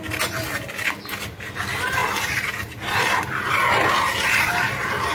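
A metal spoon stirring a milk and milk-powder mixture in a steel pan: a few light clinks against the pan, then a steady swishing and scraping from about one and a half seconds in.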